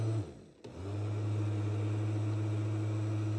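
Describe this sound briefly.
Blender motor running steadily while blending a smoothie.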